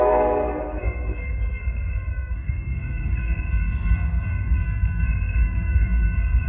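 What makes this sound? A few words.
train horn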